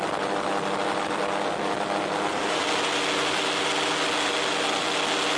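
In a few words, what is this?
gyroplane engine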